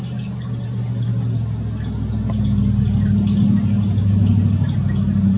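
A low, steady motor drone that builds over about three seconds and eases off near the end, with faint high ticks above it.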